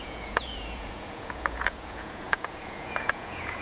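Birds singing in the dark: several short whistled notes that slide down in pitch, with a few sharp clicks among them.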